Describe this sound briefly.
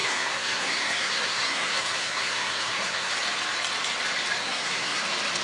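Model railway trains running on the layout: the steady rattle of small wheels over the rails and rail joints, mixed with the whirr of the locomotives' electric motors.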